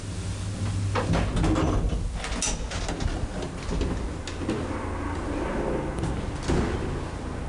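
Unilift traction elevator doors being operated: a low hum fades about half a second in, then rattling and knocks with a sharp click a little later, and another knock near the end.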